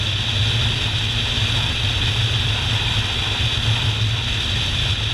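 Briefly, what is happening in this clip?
Motorcycle engine running steadily at cruising speed, mixed with wind and road noise, at an even level with no gear changes or revving.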